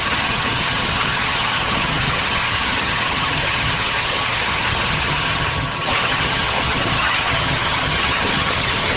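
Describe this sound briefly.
Water hissing from a hand-held garden-hose spray nozzle as it sprays over an engine bay.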